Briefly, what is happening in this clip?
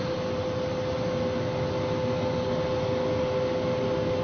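Fronus PV7200 hybrid solar inverter running while feeding about 1.9 kW of solar power into the grid: a steady hum with an airy fan rush, growing a little louder as the microphone comes closer.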